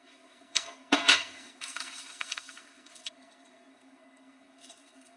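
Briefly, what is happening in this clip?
Kitchen food-prep sounds: scattered clinks and knocks of utensils against dishes and a wooden cutting board, with a knife slicing a tomato on the board.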